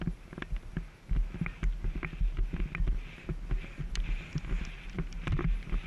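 Horse cantering on grass, heard from a helmet-mounted camera: dull hoofbeat thuds in an uneven rhythm, mixed with sharp clicks and knocks.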